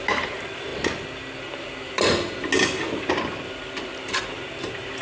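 A stainless-steel cooking pot and utensils clacking and knocking: about half a dozen short, sharp knocks spread out, the loudest about one and a half seconds in, as raw goat meat is added to the pot of fried spice paste.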